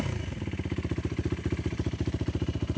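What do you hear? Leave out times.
Yamaha YFZ450 quad's single-cylinder four-stroke engine running loud and close.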